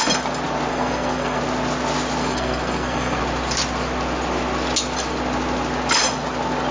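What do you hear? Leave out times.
Noodle-making machinery running with a steady hum.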